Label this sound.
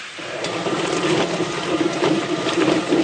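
chicken plucker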